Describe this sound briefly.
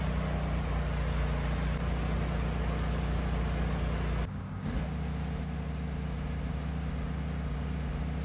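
Stick welding with 3/32 7018 rod: the arc's steady crackle and sizzle over the drone of an engine-drive welder running under load.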